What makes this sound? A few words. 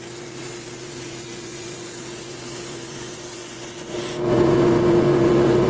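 plasma cutter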